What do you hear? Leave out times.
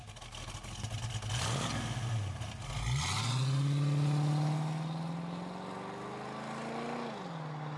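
Car engine revving up.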